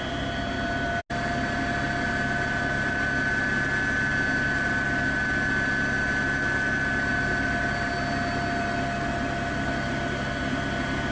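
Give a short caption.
Helicopter running steadily overhead, heard from on board: a constant engine whine over rotor and wind noise.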